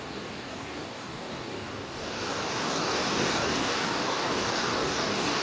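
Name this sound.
river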